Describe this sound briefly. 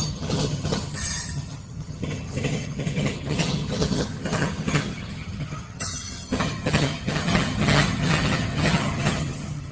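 Freight train of covered hopper cars rolling past close by. Steel wheels clatter over the rail joints in a fast, continuing clickety-clack over a heavy low rumble.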